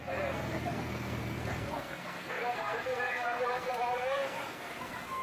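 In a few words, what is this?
backhoe loader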